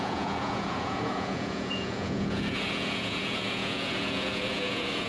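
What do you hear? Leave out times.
Haas VF-3 vertical machining center running a dry-run tool-change cycle.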